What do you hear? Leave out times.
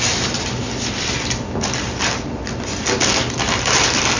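Brown packing paper crinkling and rustling as a Shetland sheepdog puppy pounces on, bites and drags it, in irregular bursts.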